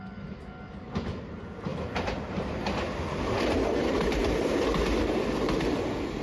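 Hiroden Green Mover 5000-series articulated low-floor tram (Siemens Combino) passing close by on ballasted track, its wheels clicking over the rail joints. The running noise swells to its loudest about halfway through and eases off near the end.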